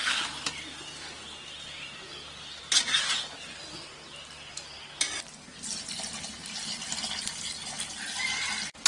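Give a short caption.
Ducks quacking in repeated short bursts.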